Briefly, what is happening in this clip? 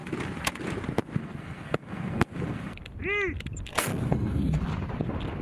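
Festive salute: 100-mm MT-12 Rapira anti-tank guns firing salute volleys while truck-launched fireworks go up and burst, a dense run of bangs and crackling.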